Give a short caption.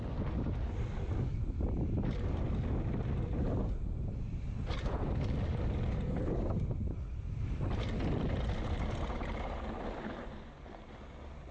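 Wind rushing over the microphone of a camera carried on a mountain bike riding downhill.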